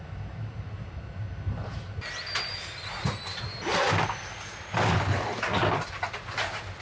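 Airliner overhead luggage bin opened and a hard-shell suitcase pulled out and lifted down: a string of clunks and scraping with a brief thin squeak, the loudest knocks about three and a half and four and a half seconds in, over the steady low hum of the cabin.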